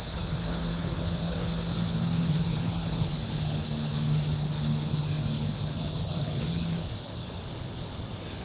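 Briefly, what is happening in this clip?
A cicada singing: a loud, high-pitched, steady buzz with a fast pulse, which swells.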